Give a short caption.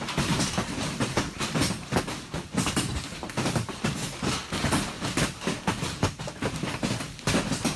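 Heavy hail pounding on a metal barn roof, a loud, dense, unbroken clatter of hailstone impacts.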